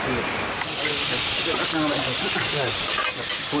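A steady hiss from a two-burner propane camp stove, starting about a second in, with faint voices behind it.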